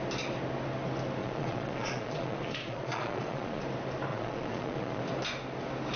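Light metallic clinks of a steel pin, washer and cotter pin being worked by hand into a snowplow blade's mounting bracket, about five scattered clinks, the loudest about three seconds in, over a steady low hum.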